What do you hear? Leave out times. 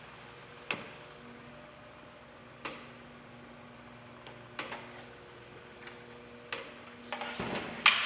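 Parts of a Rube Goldberg machine at work.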